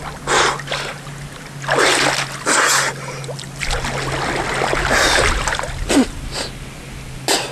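Water splashing and sloshing as a person wades and dunks his body in icy lake water, with a few short, sharp breaths against the cold.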